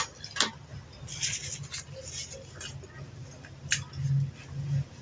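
Close-miked mouth sounds of eating a chicken momo: a few sharp clicks and smacks of the lips and tongue, with softer squishy chewing between them, over a steady low hum.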